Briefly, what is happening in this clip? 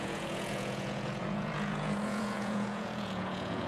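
Engines of several stock pickup race trucks running hard around an oval track. The pitch rises and falls as the trucks lap and pass.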